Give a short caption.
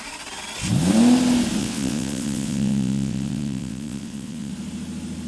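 Car engine starting and revving.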